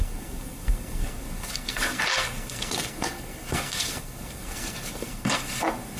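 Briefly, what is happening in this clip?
Rustling and handling of a polyester baby sleeper on a tabletop, in short scattered bursts with a few sharper clicks.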